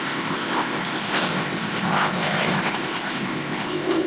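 Forest ambience: a steady high insect drone over a low steady hum, with a few brief rustles about two seconds in.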